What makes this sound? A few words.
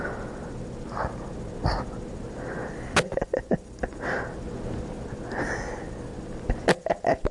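sniffing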